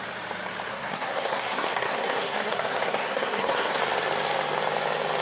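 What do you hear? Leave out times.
Half-track farm tractor engine running steadily as the tractor drives along a dirt track.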